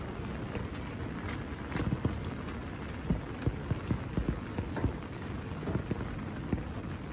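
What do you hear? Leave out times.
Steady heavy rain falling.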